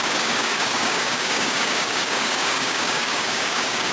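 Steady, even hiss of a flowing mountain stream, with no other sound standing out.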